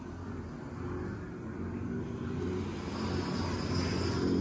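Distant race boat engines droning and growing steadily louder as the boat approaches, over waves washing up the beach.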